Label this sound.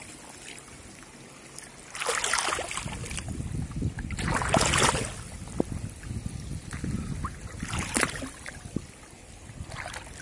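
water splash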